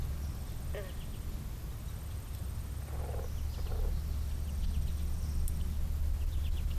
1Grass Lake Sanctuary - Pond Frogs
Frogs croaking and ribbiting in a small pond!
18 July 2010, ~01:00